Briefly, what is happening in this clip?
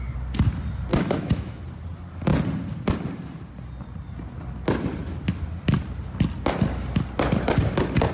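Aerial firework shells bursting in sharp bangs.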